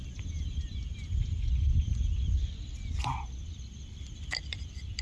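Steady insect chirring over a low wind rumble on the microphone, with a brief cluster of sharp clicks about four and a half seconds in as the wooden sticks of a snare trigger are handled.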